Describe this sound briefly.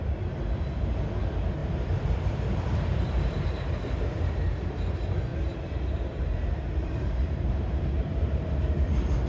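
Autorack freight cars of a CSX train rolling past at speed.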